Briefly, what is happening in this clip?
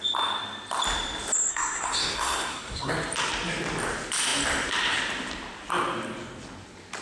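Table tennis rallies: a celluloid ball clicking in quick runs of hits off bats and table, with short high squeaks mixed in and pauses between points.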